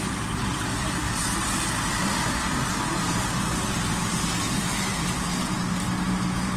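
Steady distant road-traffic noise through an open window. A low steady hum comes in about three seconds in and grows louder.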